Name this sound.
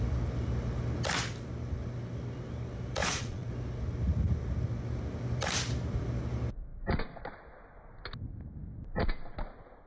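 air pistol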